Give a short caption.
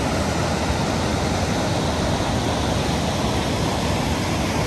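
A waterfall's steady rush of falling water, a dense, even roar.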